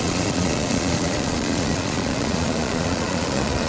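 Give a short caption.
Claas Lexion 780 TT tracked combine harvester running close by while harvesting grain maize with its eight-row Conspeed corn header.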